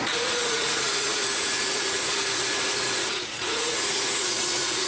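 Handheld electric power tool sanding back fiberglass around holes in a boat's interior. It makes a steady whine with gritty abrasive noise, and the whine sags briefly under load about three seconds in.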